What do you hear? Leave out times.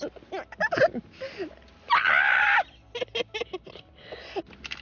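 A small child and a woman squealing and shrieking in play.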